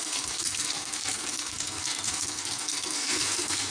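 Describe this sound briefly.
Egg-coated chicken shami kababs sizzling in shallow oil on a flat pan: a steady hiss with fine crackling.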